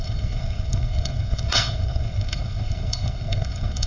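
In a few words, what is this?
crackle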